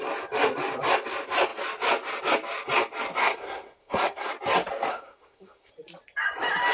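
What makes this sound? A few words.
chicken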